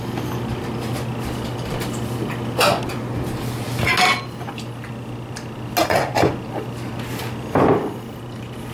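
Kitchenware being handled on a counter: a spoon, a jar and a plastic food container clink and clatter as they are set down and moved, in about five short separate knocks a second or two apart.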